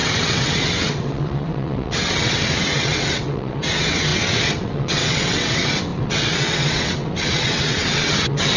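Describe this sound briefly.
Aerosol spray-paint can hissing in repeated sprays, broken by frequent brief pauses as the nozzle is released and pressed again.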